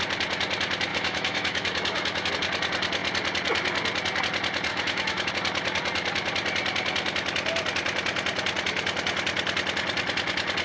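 A motorboat's engine running steadily close by, with a rapid, even chugging beat that does not change.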